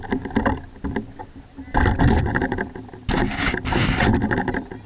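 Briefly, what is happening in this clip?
Traxxas Stampede RC truck heard from its own onboard camera as it drives through snow: a busy run of irregular clicking and drivetrain noise.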